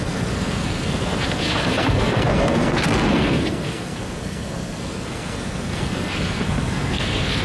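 Steady hiss and low hum, with a heavy rumbling thud rising about two seconds in and peaking in a sharp crack around three seconds: a body landing on the training floor as a jujutsu throw is completed.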